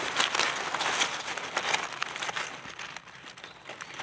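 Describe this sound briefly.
Dry leaf litter crunching and crackling as gloved hands and a knife dig out and cut a mushroom at its base.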